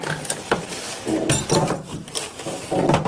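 Cardboard packing being pulled out of a shipping box: rustling and scraping with a few sharp knocks.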